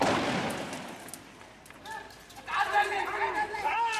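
A sudden loud bang about a quarter second in that dies away over about a second, then raised voices shouting from near the three-second mark.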